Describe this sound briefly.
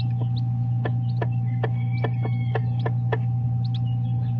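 A broody hen with newly hatched chicks.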